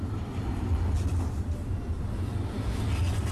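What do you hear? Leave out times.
Added street ambience.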